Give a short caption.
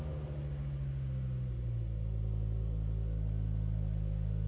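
Ford Focus ST225's turbocharged five-cylinder engine just started and idling.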